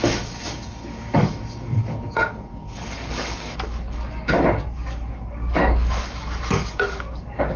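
A wooden spoon knocking and scraping against a bowl as sauce is spooned over rice: irregular light clinks and clatter, about one a second.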